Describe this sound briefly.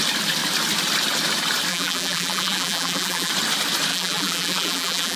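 Water pouring from two pipes into a koi pond, a steady splashing rush.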